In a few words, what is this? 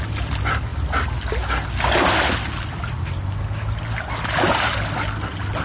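water splash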